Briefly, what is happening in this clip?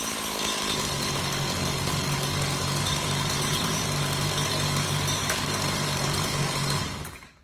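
Stihl MS170 two-stroke chainsaw engine running.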